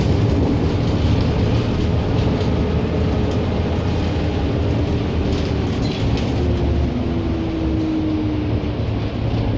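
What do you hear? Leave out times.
Volvo Olympian double-decker bus's diesel engine and drivetrain heard from inside the lower deck while the bus is driving.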